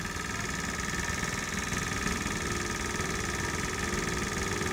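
A Chinese-built quad bike's engine running as it drives closer, getting louder over the first couple of seconds and then steady, with a steady hum coming in about halfway through.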